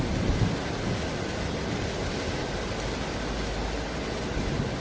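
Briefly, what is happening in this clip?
Heavy rain with thunder.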